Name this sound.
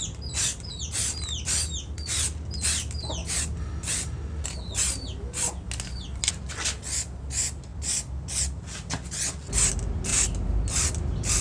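spray paint can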